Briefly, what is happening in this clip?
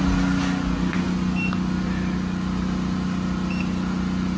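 A steady mechanical hum with a low drone.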